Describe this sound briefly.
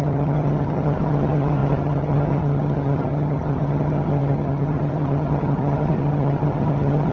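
Hino Rainbow II (PDG-KV234N2) diesel city bus running with a steady, even engine drone and road noise, the revs neither rising nor falling. A few faint light ticks come through now and then.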